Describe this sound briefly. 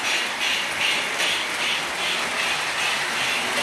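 O scale model train running on its layout track: the locomotive's motor whirring and the wheels of the freight cars clicking in a steady rhythm as they roll over the track.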